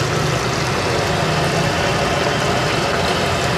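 A steady, engine-like low hum under an even hiss, with no distinct knocks or breaks.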